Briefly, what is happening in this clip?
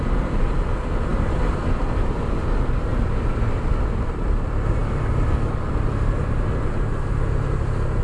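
Motor scooter's engine running at a steady cruising speed with road noise.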